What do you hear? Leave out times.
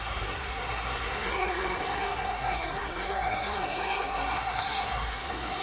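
Radio-controlled model warplane flying overhead, its motor giving a steady whine with several overtones.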